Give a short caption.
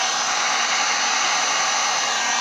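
Electric heat gun running steadily, its fan and motor blowing hot air over wet resin, with the tone dipping briefly several times as the nozzle moves across the surface.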